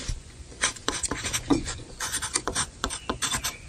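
Carpenter's pencil writing on a wooden board: a run of short, irregular scratchy strokes as pitch labels are pencilled beside marked rafter cut lines.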